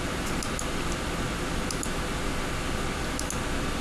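A few faint computer mouse clicks, some in quick pairs, over a low steady room hum, as CAD menu commands are selected.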